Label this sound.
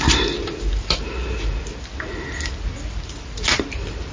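food packet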